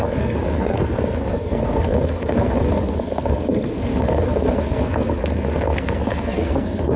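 Mountain bike rolling over a rough trail: a steady rumble from the tyres with many small clicks and rattles from the bike over bumps, and wind buffeting the microphone.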